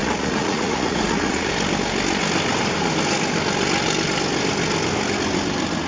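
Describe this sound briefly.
ALCo WDM-3D diesel locomotive's engine running loud and hard under load as the train passes at close range.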